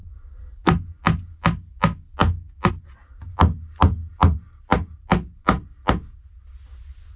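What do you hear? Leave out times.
Hammer blows on a wooden shelf board as it is nailed to a plank wall.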